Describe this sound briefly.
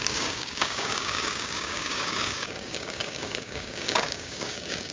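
Pork fat skewers sizzling over an open fire, dripping fat making the flames flare up. Dense, steady sizzle and fire noise.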